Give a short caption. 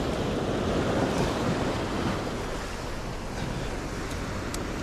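Wind buffeting the microphone over the wash of sea surf on rocks.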